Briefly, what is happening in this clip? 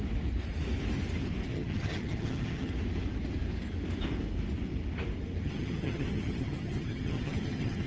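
Open freight wagons of a long train rolling past close by, a steady loud rumble of steel wheels on the rails.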